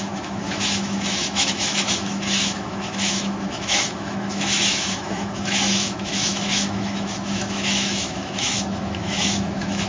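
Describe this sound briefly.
A rag wiping finish onto a turned wooden bowl: a run of irregular rubbing strokes over a steady low hum.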